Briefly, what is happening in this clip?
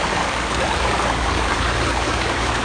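Shallow river flowing steadily over a pebbly, rocky bed, a continuous rushing and rippling.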